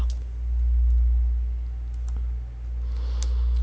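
Pause in a lecture recording: a steady low hum runs throughout, with a few faint clicks and a soft breath near the end.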